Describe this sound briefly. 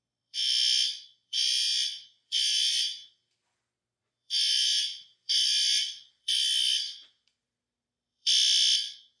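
Fire alarm horn sounding in the temporal-three evacuation pattern: loud, high blasts in groups of three with a pause after each group. The alarm was set off from a manual pull station.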